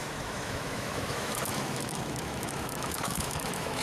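Steady outdoor street noise with scattered light clicks in the second half and a sharper knock a little over three seconds in.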